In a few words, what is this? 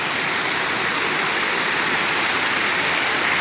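rushing water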